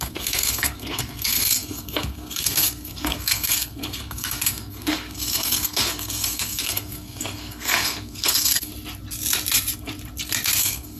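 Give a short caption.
Crinkly packaging being handled and torn, in irregular bursts of crackling and rustling, some louder than others.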